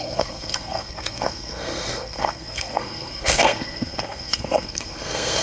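Light scattered clicks and taps of steel tongs and chopsticks against plates and kimchi as food is served, with one sharper clack a little under three and a half seconds in.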